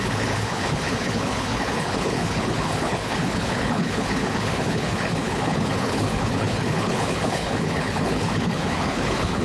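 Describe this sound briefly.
Steady running noise of a moving Indian Railways passenger coach heard from inside, its wheels running on the track.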